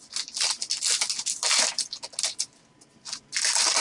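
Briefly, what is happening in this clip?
Trading card packs and box packaging being torn open and crinkled by hand, in irregular bursts with short pauses between them.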